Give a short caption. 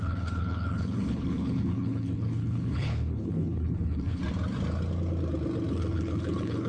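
1999 Buick Century's 3.1 L V6 running loud and steady at idle through a straight-piped exhaust with no muffler.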